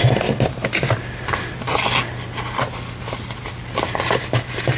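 Paper planner sticker sheets being handled: a run of light taps, rustles and clicks, with one sharper click about halfway through.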